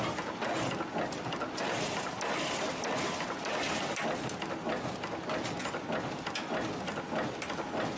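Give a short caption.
Steady din of forging machinery: a die press working hot steel axe blanks, with a dense run of short metallic knocks over a continuous noise.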